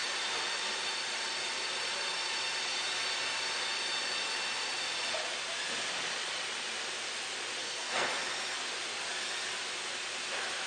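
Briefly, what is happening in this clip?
Milltronics HMC70 CNC horizontal boring mill running under power with a steady mechanical hiss and hum.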